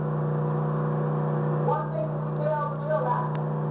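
A woman speaking into a microphone, muffled and unclear, from about two seconds in, over a steady low hum.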